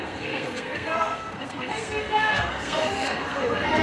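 Background voices of spectators and coaches talking and calling out around a gymnasium, with no one speaking close up.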